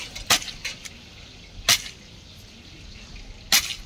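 Machete chopping into a bamboo pole: three sharp, cracking strikes, roughly one and a half to two seconds apart.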